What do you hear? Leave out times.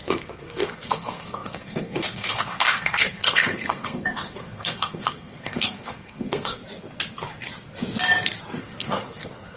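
Close-miked chewing and crunching of panipuri: crisp fried puri shells cracking between the teeth, in irregular crunches with several louder ones spread through.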